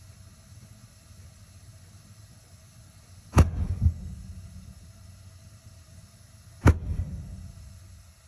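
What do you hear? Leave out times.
Gas water heater burner going off with loud bangs over a low steady rumble: a sharp double bang.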